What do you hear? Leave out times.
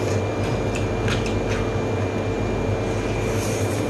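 Eating by hand: scattered soft clicks, chewing and mouth sounds, and fingers working rice on a steel plate, over a steady hum.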